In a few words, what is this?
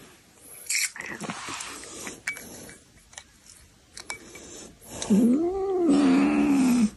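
cat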